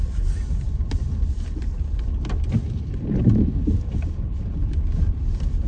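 Steady low rumble of a 2017 Hyundai Tucson on the move, heard from inside the cabin, with a few faint clicks.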